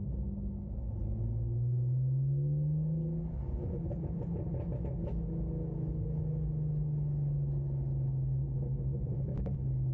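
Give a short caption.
BMW E46 330ci's 3.0-litre straight-six with the rear silencer removed, heard from inside the cabin on the move. The engine note climbs and falls as the car accelerates and eases off.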